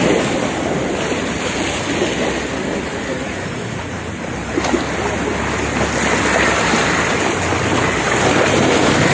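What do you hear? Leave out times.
Waterside ambience: a steady rush of wind and water.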